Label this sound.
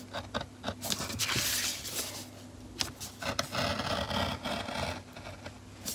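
craft knife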